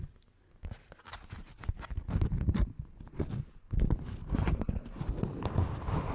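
Beeswax-coated cotton food wrap handled close to a microphone: tapped with long fingernails, then crinkled and rubbed, giving irregular sticky crackles and dull thumps. The sounds grow busier and louder from about one and a half seconds in.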